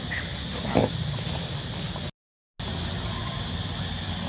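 Steady high-pitched insect drone from the surrounding woods, with one brief short sound about a second in. The sound cuts out completely for about half a second in the middle.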